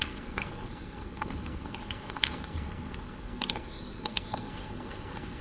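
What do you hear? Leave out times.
Irregular clicks and keystrokes from a computer keyboard and mouse, scattered unevenly, over a faint steady high-pitched whine.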